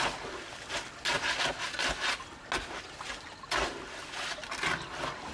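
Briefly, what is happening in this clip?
Steel shovel mixing wet cement mortar on bare ground.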